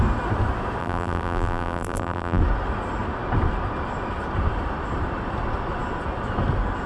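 Steady road and tyre noise of a car cruising at freeway speed, heard from inside the cabin, with a low rumble and a few brief low thumps.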